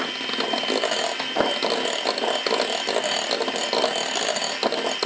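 Electric hand mixer running steadily, its twin beaters whirring through cake batter and clicking and rattling against the sides of a glass bowl over a constant high motor whine.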